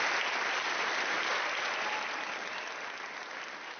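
Audience applauding, the clapping fading steadily away.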